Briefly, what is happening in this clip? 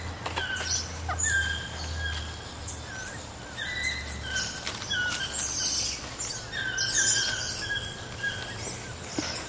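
Squirrel monkeys chirping.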